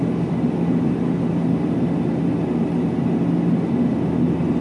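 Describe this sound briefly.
Steady cabin drone of a high-wing turboprop airliner in cruise: constant engine and propeller hum with a low tone over rushing air.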